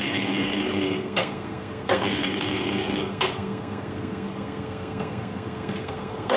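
MIG welder laying short welds on the car's A-pillar: two bursts of welding, each about a second and a half long, the first at the start and the second about two seconds in, with a few sharp clicks near the end.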